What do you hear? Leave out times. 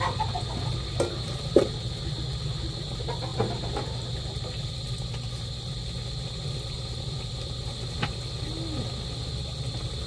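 A utensil tapping and scraping an aluminium pot while fish pieces in sauce are stirred and mashed, a dozen or so scattered clicks and knocks, over a steady background hum.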